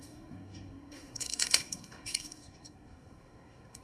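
Glass nippers snipping small chips off a green stained glass strip to shape the points of a leaf. A few crisp snaps come about one and a half seconds in, another just after two seconds, and one near the end.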